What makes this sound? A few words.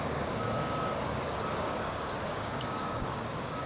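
backup alarm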